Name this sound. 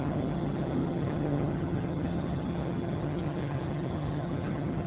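jet airliner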